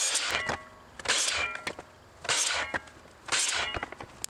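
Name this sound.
wood scraping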